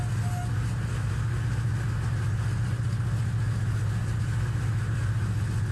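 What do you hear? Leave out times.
Diesel locomotive running along the line: a steady, loud low engine drone under an even rushing noise of wheels and air.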